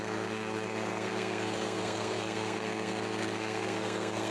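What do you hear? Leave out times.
Gyroplane's engine and propeller running steadily in flight, heard on board the aircraft.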